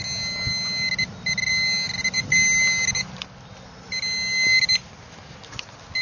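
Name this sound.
pinpointer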